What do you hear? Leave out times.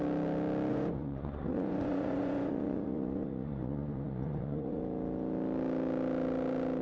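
Husqvarna Nuda 900's parallel-twin engine under way, pulling up through the revs and easing off again and again, its pitch climbing with each pull and dropping at each gear change or roll-off.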